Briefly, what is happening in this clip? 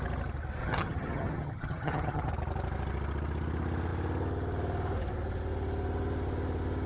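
Cruiser motorcycle engine pulling away and riding slowly across a wooden-plank bridge, the tyres clattering over the boards.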